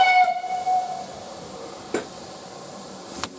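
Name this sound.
steam locomotive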